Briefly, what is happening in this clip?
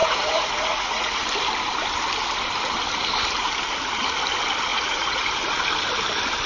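Shallow creek water running over flat rock, a faint steady rippling.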